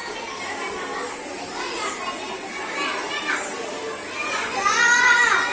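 A group of young children chattering over one another, with one high voice louder and longer near the end.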